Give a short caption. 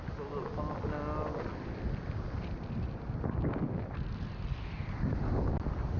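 Wind buffeting the microphone in gusts, over the rush of ocean surf on a beach.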